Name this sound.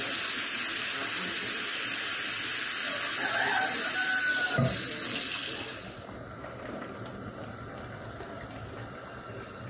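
water tap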